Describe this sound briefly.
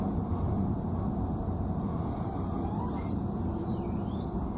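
Tram running, heard from inside the car: a steady low rumble.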